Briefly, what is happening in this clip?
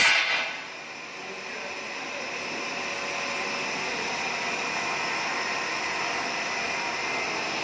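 Steady mechanical noise that slowly grows louder.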